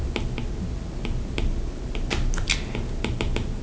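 A stylus writing on a tablet screen: a run of faint, irregular clicks and taps as the letters are written.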